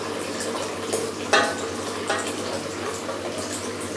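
Hot water tap running steadily into a sink, with a low hum under it and two light clicks about one and a half and two and a half seconds in.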